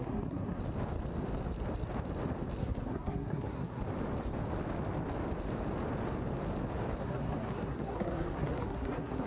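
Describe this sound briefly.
Steady rush of wind on the microphone and tyre noise from a bicycle riding along a road.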